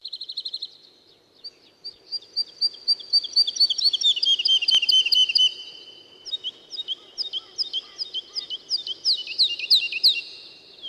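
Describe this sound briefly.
Songbirds singing.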